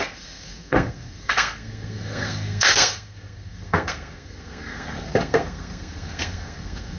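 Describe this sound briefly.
F-type nail gun firing F30 brads into plywood panel joints: a handful of sharp shots.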